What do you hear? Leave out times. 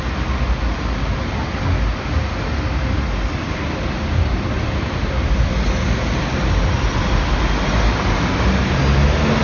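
Steady road traffic on a busy high street.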